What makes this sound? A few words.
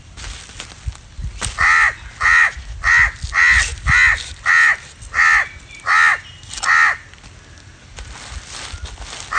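crow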